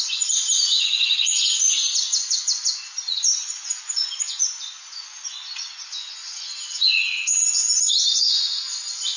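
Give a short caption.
A songbird singing.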